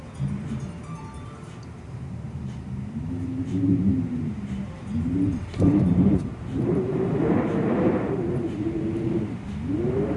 Wind in doorway
I used my ipad (gen 6) to record these eerie sounds at the front doorway. You may hear a clock in the background. Enjoy!
Wind, Weather, Windy